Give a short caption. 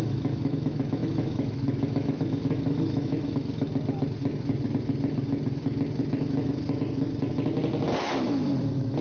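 A horizontal single-cylinder four-stroke motorcycle engine with an open racing exhaust, run up during tuning.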